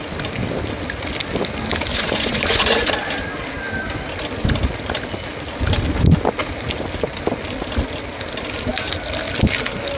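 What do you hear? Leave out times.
Bicycle rolling along a concrete road.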